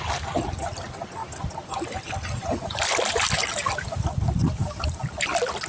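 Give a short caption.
Seawater sloshing and trickling against a small boat's hull, with gusts of wind rumbling on the microphone.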